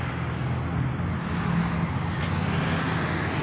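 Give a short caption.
Road traffic on a town street.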